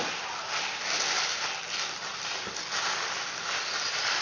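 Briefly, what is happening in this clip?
Clear plastic food-prep glove crinkling and the crumbly butter-and-flour mixture rustling as a hand squeezes and rubs it together in a stainless steel bowl: a steady, scratchy rustle.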